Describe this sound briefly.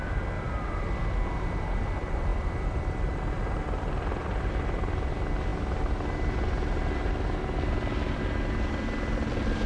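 Helicopter running steadily overhead as a continuous low roar.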